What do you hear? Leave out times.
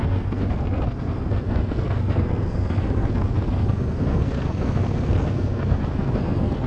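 Wind rushing over the microphone of a small-block-powered catamaran deck boat running at about 40 mph. Under the wind, the engine drones steadily low and water rushes past the hull.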